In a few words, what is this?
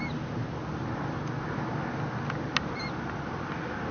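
animal calls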